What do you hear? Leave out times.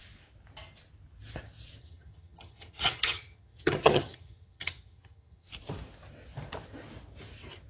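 Socket and long breaker bar clinking and knocking as they are fitted onto and turned on the head bolts of a Toyota 2AZ cylinder head while the bolts are angle-torqued 90 degrees. The sound is a run of irregular sharp clicks and knocks, some in quick clusters.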